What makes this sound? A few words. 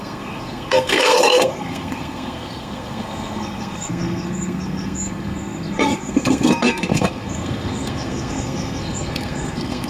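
sizzling steak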